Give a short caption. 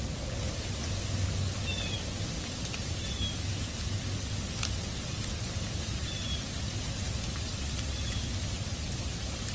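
Steady hiss of falling precipitation with scattered faint ticks.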